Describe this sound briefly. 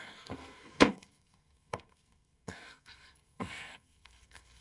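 Small handling noises from rummaging in a bedside drawer and handling a plastic pill bottle: scattered clicks, rustles and light knocks.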